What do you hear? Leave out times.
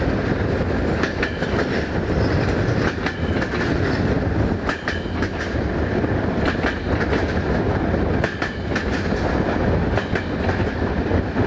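Passenger coach wheels running on the rails at speed, heard from an open coach window: a steady rumble broken by irregular clicks and clacks over the rail joints, with a thin steady high tone running underneath.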